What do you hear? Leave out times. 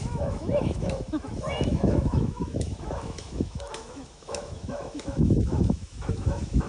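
People's voices in the open.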